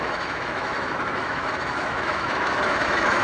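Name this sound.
roller coaster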